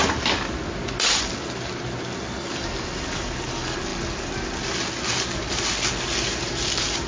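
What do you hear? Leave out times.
Dishes clinking and knocking on a table.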